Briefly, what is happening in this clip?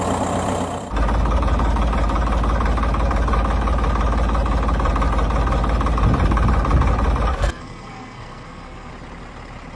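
A vehicle engine running steadily, heard in several stretches that change abruptly where the clips are cut.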